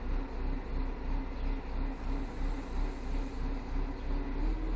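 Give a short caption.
Diesel engine of a truck-mounted crane running under load as it hoists a backhoe loader.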